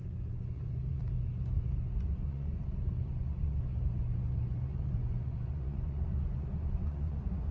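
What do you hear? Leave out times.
2004 Toyota Tacoma pickup heard from inside the cab while driving: engine and road noise as a steady low drone.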